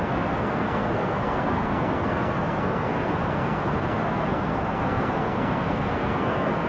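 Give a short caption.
Heavy rain falling in a steady, even hiss.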